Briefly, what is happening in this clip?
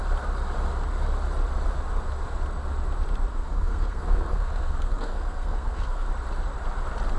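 Jeep driving slowly over a gravel wash, heard from inside the cab: a steady low engine and road rumble with tyres rolling on gravel.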